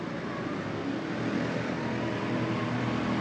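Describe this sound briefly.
Engine of a small four-wheeled camera buggy driving toward the listener, getting louder as it comes closer.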